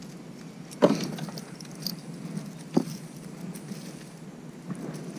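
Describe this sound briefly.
Rummaging through a cardboard box of discarded items.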